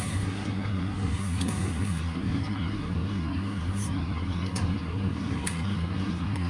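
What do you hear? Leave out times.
Kitchen prep sounds over a steady low hum: a few short knife ticks against a wooden cutting board while slicing tomatoes.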